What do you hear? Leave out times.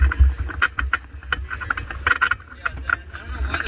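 Gusting wind buffeting the microphone outdoors, a heavy, uneven low rumble, with voices and chatter in the background.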